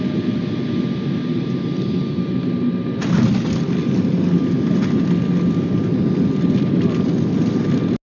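Jet airliner cabin noise during landing: a steady rumble of engines and airflow with a faint whine. A sudden jolt comes about three seconds in, and the rumble grows louder after it.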